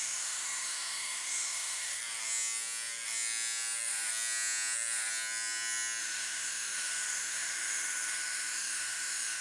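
Small Wahl electric hair clipper with a number three guard buzzing steadily as it is run up the nape through the hair, its pitch wavering slightly now and then.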